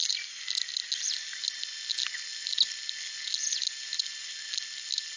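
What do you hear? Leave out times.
Pencil scratching and ticking on paper in short shading strokes.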